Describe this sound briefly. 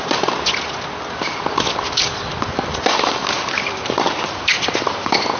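A tennis rally on a hard court: a string of sharp pops as the ball is struck by rackets and bounces.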